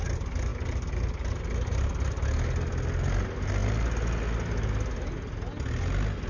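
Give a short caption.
Mahindra tractor's diesel engine running steadily under load as it tows a water-filled trolley out of a pond, with water pouring from the trolley.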